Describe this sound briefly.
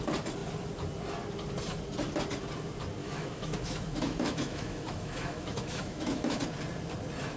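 Automatic polypropylene-film packaging machine running: a steady mechanical hum.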